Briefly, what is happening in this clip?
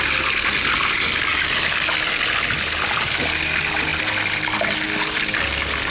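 Kellaj pastries sizzling steadily as they fry in hot oil in a frying pan, with a few sharp pops.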